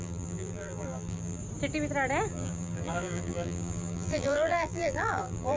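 A steady high-pitched chorus of crickets, with short snatches of a person's voice over it about two seconds in and again around the fifth second.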